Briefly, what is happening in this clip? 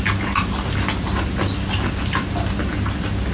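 A person chewing a mouthful of fried rice with soft, scattered wet mouth clicks, and his fingers gathering rice on the plate, over a faint steady low hum.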